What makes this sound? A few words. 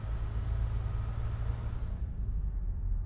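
wind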